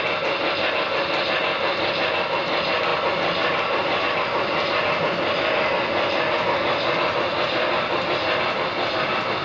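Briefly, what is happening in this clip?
HO-scale model freight cars rolling past on the track: a steady rolling rumble with faint, fast ticks from wheels on the rail joints.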